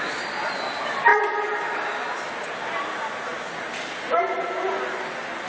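A dog barks twice, two short sharp barks about three seconds apart, over a steady murmur of background voices.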